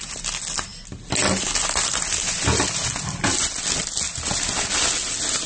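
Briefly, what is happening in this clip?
Pink plastic bubble wrap crinkling and rustling as hands snip into it with scissors and pull it open around a boxed item.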